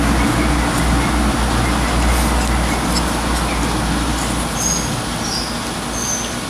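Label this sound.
vehicle engine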